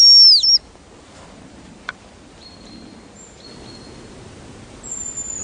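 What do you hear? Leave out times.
A hazel grouse decoy whistle blown close.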